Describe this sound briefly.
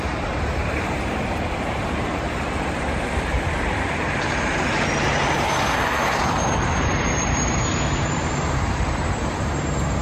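Street traffic noise: a steady rumble of road vehicles.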